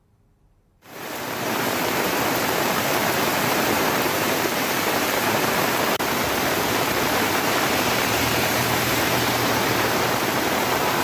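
Heavy rain pouring steadily onto a street, a loud even hiss. It starts suddenly about half a second in and cuts off abruptly near the end.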